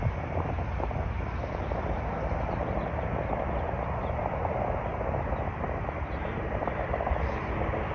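Qantas Boeing 787-9's Rolls-Royce Trent 1000 engines heard from the ground as the airliner flies low on final approach: a steady, distant jet rumble.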